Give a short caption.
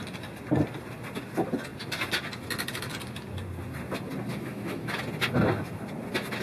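Yellow one-handed trigger bar clamps being fitted and squeezed onto two pine boards: rapid clicks from the clamps' trigger ratchets, some scraping, and knocks of clamps against the wood and the saw table.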